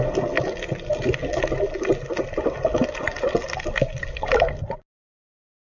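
Underwater sound picked up by the camera: water moving and bubbling, with a dense stream of small clicks and crackles. It cuts off suddenly about four and a half seconds in.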